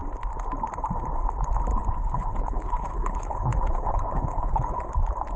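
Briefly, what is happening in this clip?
Underwater sound picked up by a snorkeler's action camera: a steady muffled water rush with dense, irregular crackling clicks.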